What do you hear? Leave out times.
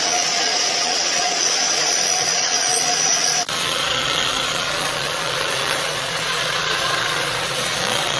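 A few light metal clinks and taps of a steel knife blank on the anvil.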